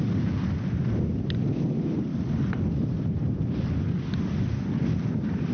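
Wind buffeting a camcorder microphone as it moves down a ski slope: a steady low rumble, with a few faint short ticks in the middle.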